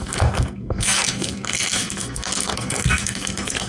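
Foil trading-card pack wrappers crinkling as they are handled by hand, then a pack being torn open, with a dense run of small crackles after a brief pause about a second in.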